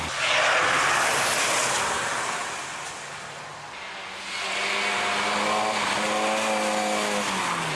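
BMW 1 Series rally car rushing past at speed, engine and tyres loud for about two seconds before fading. A few seconds later a second car's engine is heard running hard at steady revs, its pitch dropping as it lifts off near the end.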